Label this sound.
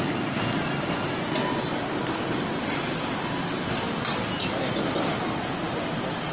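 traffic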